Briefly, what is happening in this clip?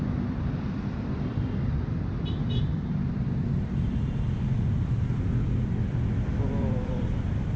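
Steady road traffic.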